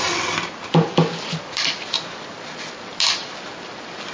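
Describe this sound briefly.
Satin ribbon rubbing and being drawn through stretched embroidery fabric.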